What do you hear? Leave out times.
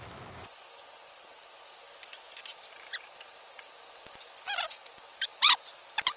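Corn pancakes sizzling in hot oil in a frying pan.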